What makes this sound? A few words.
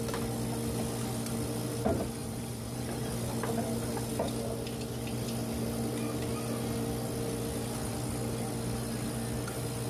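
refrigeration compressor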